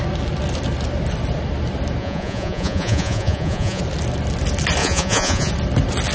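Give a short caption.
A rolled diamond painting canvas and its plastic cover being handled on a table.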